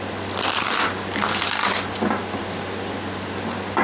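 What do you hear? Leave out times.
A deck of oracle cards being shuffled by hand.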